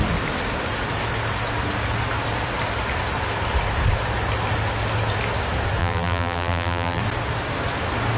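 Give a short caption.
Steady rain falling.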